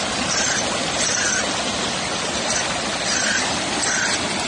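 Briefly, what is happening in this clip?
Water rushing over rocks in a small stream, with the thin, steady whine of an ECX Barrage Gen 2 micro RC crawler's electric motor and gearbox cutting in and out as it climbs through the flow.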